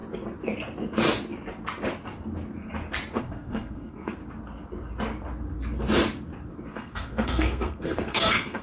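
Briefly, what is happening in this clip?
Mukbang eating sounds from a bowl of kalguksu noodle soup: noodles slurped in loud irregular bursts, with metal chopsticks clicking against the bowl in between.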